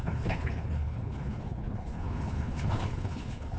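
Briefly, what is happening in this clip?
Volvo B7TL double-decker bus's six-cylinder turbodiesel heard from inside the bus, driving hard and pulling through the gears, with the level rising and falling at each change.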